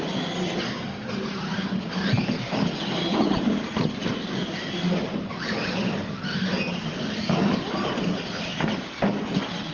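Electric RC monster trucks of the Tamiya Clod Buster type racing flat out side by side: a steady whine of motors and gearing with tyres scrabbling over carpet and concrete, and knocks as they hit and land off ramps, one near the end.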